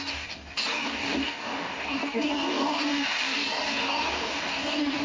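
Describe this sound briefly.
Water sloshing and rushing in a large cooking pot as rock sugar is tipped in and stirred with a wooden spoon, the sugar water being heated to make syrup.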